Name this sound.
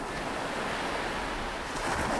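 ocean waves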